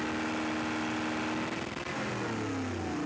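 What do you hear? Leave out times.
A large rebuilt V-type marine diesel engine running at raised speed, held steady.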